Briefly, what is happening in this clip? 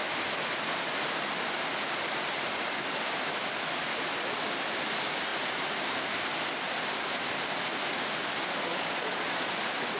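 Steady, unbroken rush of Ōko Falls, a tall waterfall pouring down a rock face.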